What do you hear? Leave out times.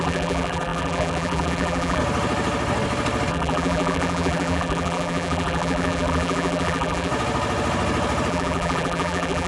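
Wooden river tour boat's motor running steadily under way, an even, rapid engine pulse with a fixed hum.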